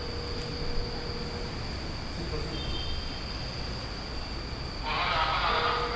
Cra., Medellín, Belén, Medellín, Antioquia, Colombia - Noche
Un parqueadero casi sin vehículos, podría ser porque los dueños de estos bienes se encuentran
horrorizados por el mugre y suciedad que causa la caída de material orgánico por parte del bosque
que se encuentra al lado izquierdo de la foto.
September 2022